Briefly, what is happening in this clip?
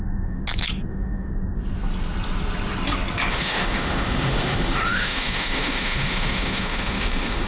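Shower running.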